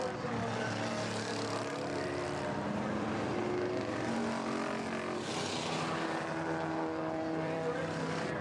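A pack of stock cars racing on a paved oval, many engines running hard at once in overlapping drones whose pitches rise and fall as the cars pass. The sound swells briefly about five and a half seconds in.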